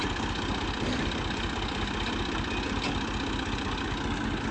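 Massey Ferguson 240 tractor's three-cylinder Perkins diesel engine running steadily at low revs, with an even low chug.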